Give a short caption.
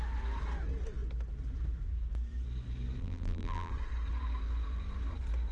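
Toyota JZX100's engine heard from inside the cabin during a drift run, revs rising and falling, with the tyres skidding and squealing over a heavy steady rumble.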